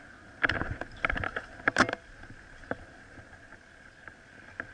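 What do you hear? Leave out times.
A bicycle being ridden over pavement.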